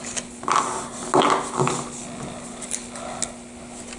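A few light clicks and knocks as small plastic alcohol ink bottles are handled and set down on a work table, the loudest about a second in, over a faint steady hum.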